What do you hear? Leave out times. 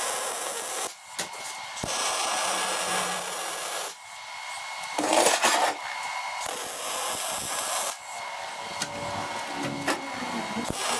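MIG welder laying short welds on 3/16-inch mild steel.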